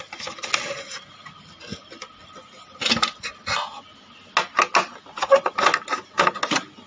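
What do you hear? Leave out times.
Irregular clicks, knocks and scrapes of a screwdriver working screws out of an amplifier's chassis.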